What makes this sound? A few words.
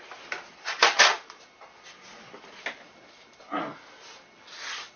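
foil tray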